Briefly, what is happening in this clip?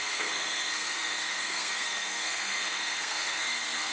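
Weldy EX2 handheld plastic extrusion welder running with a steady high-pitched whine.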